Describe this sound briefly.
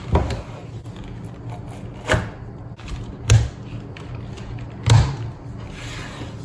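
Hands handling a thick leather knife sheath with metal snap fasteners.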